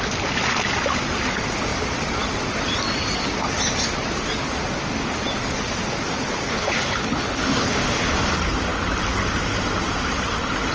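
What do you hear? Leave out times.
Shallow stream trickling and rippling over gravel, a steady flow of water.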